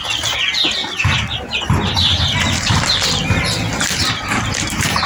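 Backyard chickens making a run of short, high chirps, several a second, through the first half, over light knocks and rustling in the pen.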